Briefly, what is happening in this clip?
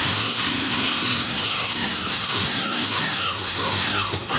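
Handheld electric drill boring into a metal bracket plate on a truck box door.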